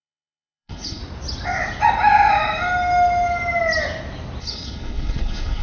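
A rooster crowing once, a long held call that drops in pitch as it ends, over faint outdoor background. The sound comes in after about a second of dead silence.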